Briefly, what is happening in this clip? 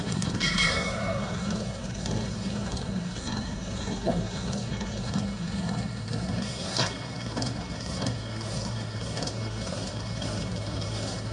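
Diesel engines of a Mahindra 575 DI tractor and a JCB 3DX backhoe loader running steadily while the backhoe digs and loads earth into the tractor trolley.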